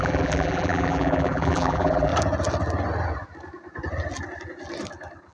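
Motorcycle engine running steadily at low speed, then cut off abruptly about three seconds in, leaving fainter rustling and a few clicks that fade away.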